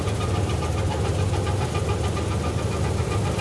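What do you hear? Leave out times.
Gill 961 combine harvester's engine and threshing machinery running steadily as it cuts wheat, a loud even hum heard close up from the operator's seat.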